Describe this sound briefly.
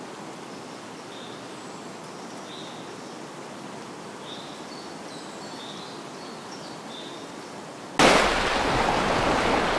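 Nature ambience in changing sections.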